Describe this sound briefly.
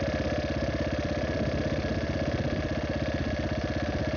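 Motorcycle engine running under way at a mostly steady pitch.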